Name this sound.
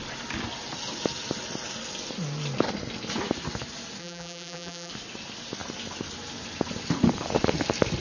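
water tap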